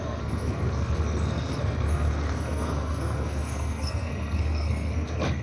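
A heavy road vehicle running close by, a loud steady low rumble. A brief sharp noise comes near the end.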